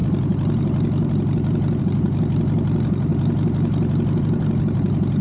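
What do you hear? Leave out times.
Air-cooled 1600 cc VW flat-four aircraft conversion engine, with dual Solex carburettors and magneto ignition, idling steadily with its propeller turning, on its first run after a rebuild.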